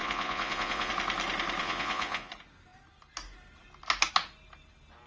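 Kenmore 158.1040 sewing machine running at speed, stitching a zigzag buttonhole with a rapid, steady stitching rhythm. It stops about two and a half seconds in, followed by a few sharp clicks.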